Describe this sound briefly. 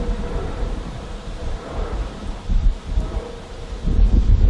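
Thunder from a lightning bolt that struck an airliner.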